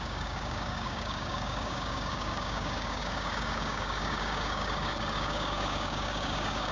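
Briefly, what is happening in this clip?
Scania truck's diesel engine idling steadily.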